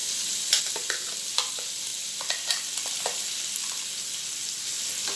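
Prawns sizzling steadily in hot ghee in a frying pan, with about nine sharp metal clinks as ground masala paste is tipped from a steel bowl into the pan.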